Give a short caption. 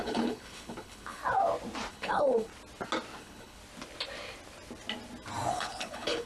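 A few sharp clicks of plastic toy tea-set pieces being handled.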